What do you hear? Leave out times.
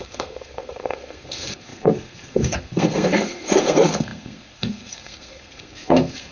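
Metal parts of an old rusty breast drill being handled in a small room: scattered clicks and knocks.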